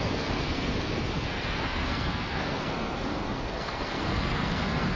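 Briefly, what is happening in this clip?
Small surf breaking and washing over sand in the shallows, with steady wind buffeting the microphone.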